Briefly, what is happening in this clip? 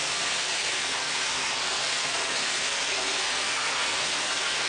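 Stormwater rushing through a concrete storm sewer, with a jet pouring from a side inlet and splashing into the channel, echoing inside the pipe.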